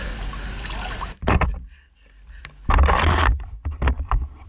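Swimming-pool water splashing and sloshing against a camera held at the water's surface. Two loud splashes come about 1.3 and 3 seconds in, with a brief muffled, near-silent gap between them.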